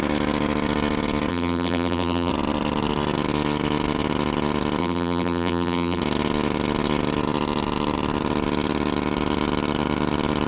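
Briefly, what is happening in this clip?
Honda Ruckus scooter engine running at a steady cruising speed, with wind rushing over the microphone.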